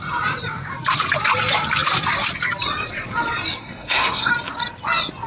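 Steel cookware clinking and knocking a few times, the sharpest about three and a half seconds in, over liquid sounds from a pot of fenugreek greens cooking on the stove.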